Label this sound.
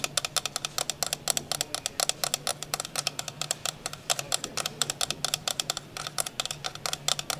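fingernail tapping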